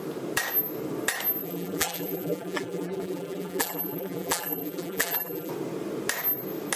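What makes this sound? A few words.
hammer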